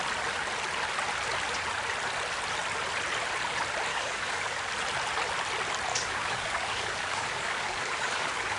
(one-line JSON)
{"date": "2014-02-17 14:00:00", "description": "Ribeira em Castelo Melhor, Portugal. Mapa Sonoro do Rio Douro. Small stream near Castelo Melhor, portugal. Douro River Sound Map", "latitude": "41.04", "longitude": "-7.05", "altitude": "138", "timezone": "Europe/Lisbon"}